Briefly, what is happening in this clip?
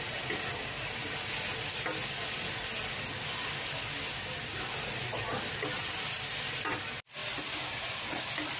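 Canned sardines, sliced onions, garlic and chili frying in hot oil in a wok, stirred with a wooden spatula that knocks and scrapes against the pan.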